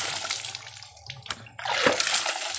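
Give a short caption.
Hydraulic ram pump built from 4-inch PVC pipe starting up.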